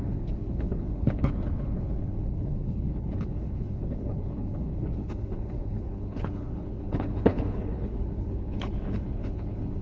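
Electrical wires being pulled through plastic conduit and worked into a plastic junction box: scattered light clicks and scrapes of handling. Under them runs a steady low rumble.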